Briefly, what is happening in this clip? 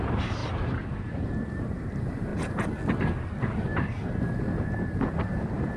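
Wind buffeting the microphone of a camera on a windsurf rig, over water rushing and slapping against the board as it sails through chop.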